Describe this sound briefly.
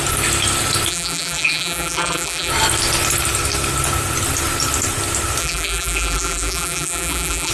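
Curry leaves and green chillies deep-frying in hot oil: a steady sizzling hiss with scattered crackles and pops.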